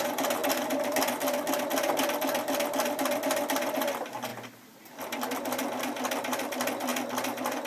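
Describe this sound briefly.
Bernina sewing machine free-motion stitching lace onto fabric at speed: a steady motor whine under rapid needle clatter.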